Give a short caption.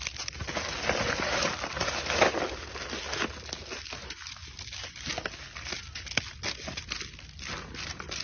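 Plastic snack wrappers crinkling and crackling irregularly as macaques grab packets out of a cardboard box of peanuts.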